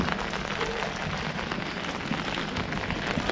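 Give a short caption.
Steady rain pattering on an umbrella overhead and on wet paving: a dense spray of small drop ticks over an even hiss, with a faint steady low hum underneath.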